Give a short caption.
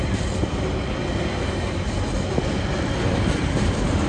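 Freight train's container wagons rolling past at about 30 km/h.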